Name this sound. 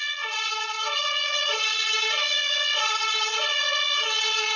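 fire engine siren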